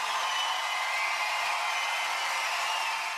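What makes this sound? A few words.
crowd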